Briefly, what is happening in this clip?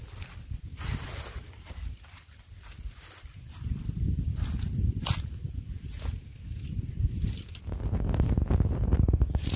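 Grass and reeds rustling, with scattered sharp clicks, as someone works with their hands at a swamp's edge. A low rumble of wind on the microphone comes and goes.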